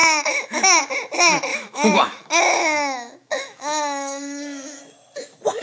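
A baby laughing in a quick string of short giggles that fall in pitch, then a few longer drawn-out calls.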